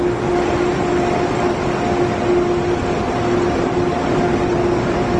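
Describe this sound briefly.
An Amtrak train with GE P32AC-DM diesel locomotives moving slowly past along a station platform: a steady rumble of rolling wheels with a constant droning hum. One of the locomotives, P32 715, is dead and being hauled.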